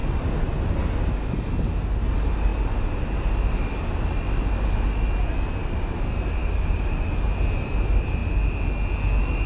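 Steady rumble and rushing noise on the deck of the Blue Star Ithaki ferry under way, with a thin, steady high whine over it.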